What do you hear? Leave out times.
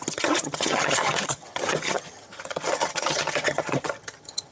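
A cardboard box being opened: a knife slitting the packing tape, tape tearing and cardboard flaps rustling and scraping, in a run of short, irregular bursts.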